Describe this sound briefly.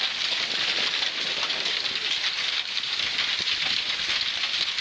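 Heavy storm rain pelting down: a dense, steady hiss of drops hitting a surface.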